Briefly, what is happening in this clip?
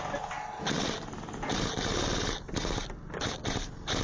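Gel blasters firing full-auto, a rapid rattle of gel-ball shots in bursts.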